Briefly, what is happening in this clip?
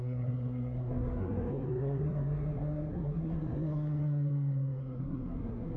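Renault 5 rally car's four-cylinder engine at full effort, heard from inside the cabin.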